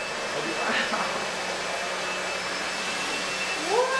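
A hair dryer running, a steady blowing hiss.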